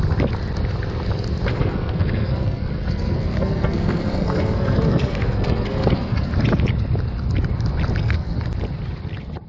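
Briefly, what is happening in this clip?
Wind buffeting a motorcycle-mounted action camera's microphone while riding, with the motorcycle's engine faintly heard underneath, its pitch rising and falling with the throttle.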